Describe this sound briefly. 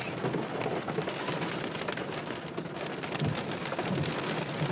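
Rain mixed with half-melted snow and graupel pattering steadily on a car's windshield, heard from inside the car.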